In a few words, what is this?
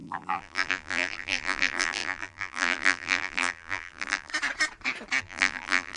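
waterfowl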